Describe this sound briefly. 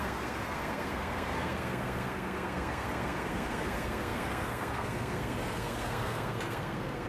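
Steady road traffic: a continuous rush of passing vehicles, with the low hum of engines swelling and fading.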